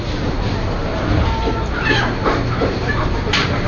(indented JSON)
{
  "title": "Ln., Sec., Xinyi Rd., Zhongzheng Dist., Taipei City - Traditional markets",
  "date": "2012-11-03 07:54:00",
  "latitude": "25.03",
  "longitude": "121.53",
  "altitude": "16",
  "timezone": "Asia/Taipei"
}